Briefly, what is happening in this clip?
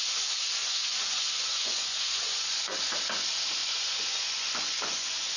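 Pineapple chunks, carrot and garlic stir-frying in oil in a nonstick frying pan: a steady sizzle, with a wooden spatula knocking and scraping against the pan now and then.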